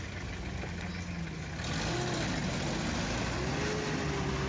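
Pickup truck engine running as it drives through a shallow stream. About two seconds in, the level rises and water starts splashing around the wheels.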